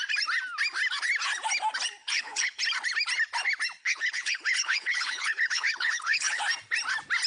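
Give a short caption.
A pack of dogs barking and yapping nonstop at a cornered lizard, many high-pitched barks overlapping with hardly a break.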